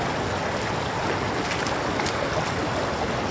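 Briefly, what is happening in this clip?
Shallow floodwater running steadily over a road, a faint even rushing.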